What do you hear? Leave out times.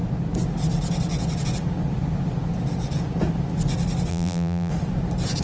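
Graphite pencil stroking on drawing paper in four short spells of quick back-and-forth hatching.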